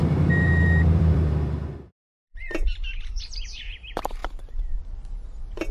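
A steady low hum with a single-pitch reversing beep sounding once, which stops abruptly about two seconds in. After a brief silence, birds chirp in many short, quick calls, broken by a few sharp clicks.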